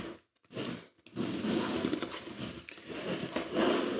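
A cardboard speaker box being handled and turned over on a table: rustling and rubbing of the packaging, briefly at the start and then again from about a second in.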